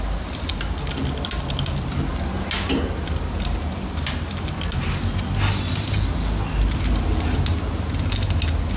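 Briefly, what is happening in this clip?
Budgerigar's beak nibbling and gnawing at a bark-covered wooden perch: faint, irregular small clicks and scrapes, with a low hum beneath.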